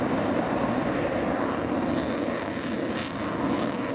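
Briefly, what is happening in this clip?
Eurofighter Typhoon's twin EJ200 turbofan engines.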